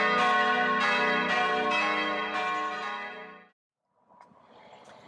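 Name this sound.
church bell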